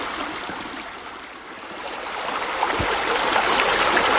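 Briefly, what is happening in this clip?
Running, splashing water from a pool's spillway and bubbler, a steady rush.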